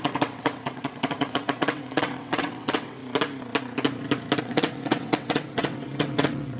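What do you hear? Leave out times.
Drag bike's 200cc horizontal-cylinder ('sleep') racing engine revving hard.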